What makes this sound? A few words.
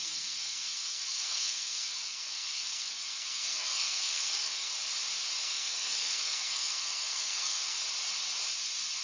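steam cleaner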